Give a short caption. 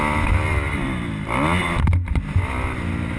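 Motocross bike engine revving up and down again and again as it is ridden around a dirt track, with sharp knocks and clatter from the bike over the bumps.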